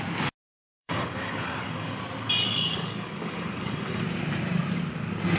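Street traffic noise from passing vehicles, with a short horn toot about two and a half seconds in. The sound drops out completely for half a second near the start.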